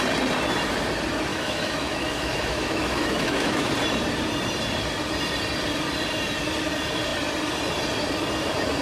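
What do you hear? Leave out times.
Tank cars of an oil train rolling steadily past: steel wheels running on the rails with a continuous rumble and clatter, over which sit steady ringing tones.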